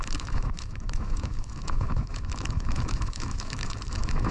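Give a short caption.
Snowboard base and edges sliding and scraping over snow at speed, a continuous crackly rushing noise, with wind rumbling on the microphone.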